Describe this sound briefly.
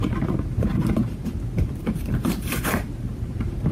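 The plastic blister and cardboard packaging of a Pokémon card pin collection box being torn and pried open by hand: scattered crinkles, cracks and tearing.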